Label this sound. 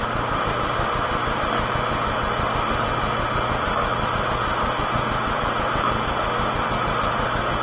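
pipe smoking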